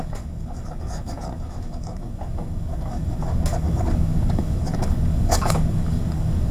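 Flexible nib of a Waterman 52V fountain pen scratching across paper in short strokes as a word is written, with a few sharper ticks as the nib is set down and lifted. The nib is more scratchy than it should be and still needs smoothing.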